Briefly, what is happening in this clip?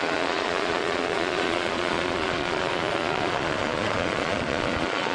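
LOVOL RG108 tracked rice combine harvester running: a steady, loud diesel engine hum with mechanical clatter from the tracks and threshing machinery.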